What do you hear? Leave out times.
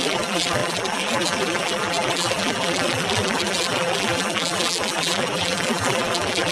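Steady rush of a fast-flowing river tumbling over rocks and small falls.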